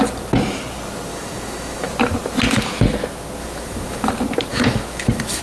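Cheese grated back and forth by hand on the shredder blade of a plastic VEKAYA vegetable chopper, held in its plastic safety grip: irregular plastic clicks and knocks, a few with a dull thump, with short scraping strokes.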